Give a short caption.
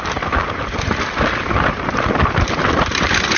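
Wind buffeting the microphone of a rider on a moving electric motorcycle: an uneven rumbling rush with frequent irregular thumps.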